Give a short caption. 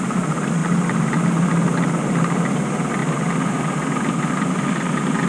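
OO gauge model train running slowly along the track: a steady, engine-like mechanical hum with faint clicks.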